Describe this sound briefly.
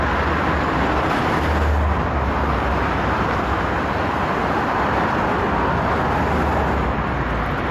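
Steady road traffic noise from cars running on a multi-lane city highway.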